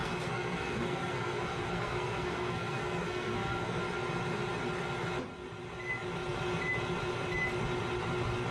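KitchenAid stand mixer running steadily on a low stir. About six seconds in, a microwave keypad gives three short beeps as it is set to melt a stick of butter.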